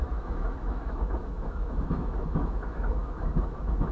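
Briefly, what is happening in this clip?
Freight train rolling past: the cars' wheels clatter over the rail joints with a steady low rumble, heard through the windshield of a car.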